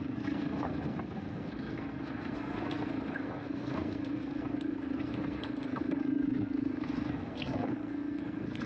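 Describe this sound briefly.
KTM 500 EXC-F single-cylinder four-stroke engine pulling steadily on a climb.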